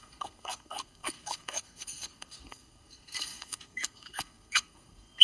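Hormonal female African grey parrot making a run of short clicks, about four a second, then a couple of brief raspy hisses and a few more clicks, and near the end one loud, high, gliding squawk, the loudest sound.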